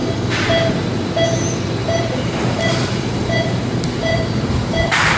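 Anaesthesia patient monitor beeping the pulse, a short mid-pitched beep about one and a half times a second, over steady operating-room hum. Near the end comes a short, sharp burst of hiss, the loudest sound.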